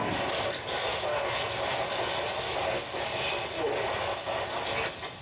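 Low, steady radio static from a ghost-hunting spirit box sweeping through stations, heard through its small speaker.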